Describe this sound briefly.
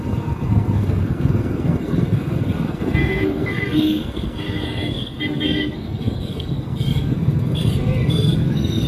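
Busy city street traffic heard from a moving motorbike: steady engine and road noise.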